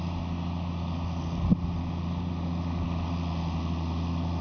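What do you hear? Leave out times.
New Holland TM155 tractor's six-cylinder diesel engine running steadily under load while pulling a five-furrow plough, growing louder as it approaches.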